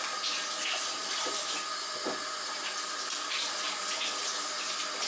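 Kitchen tap running steadily into a sink, with a few short sharper sounds on top.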